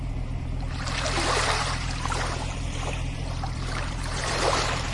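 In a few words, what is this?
ocean waves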